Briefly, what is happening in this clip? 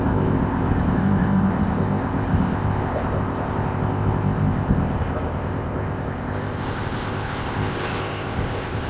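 Steady low rumble of an idling vehicle engine and outdoor traffic.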